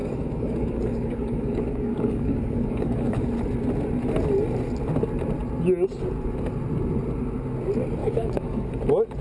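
LMTV military truck's diesel engine running steadily while the truck drives over dirt, a constant low drone mixed with road and rattle noise heard from inside the cab. A few brief words cut in about five and a half seconds in and near the end.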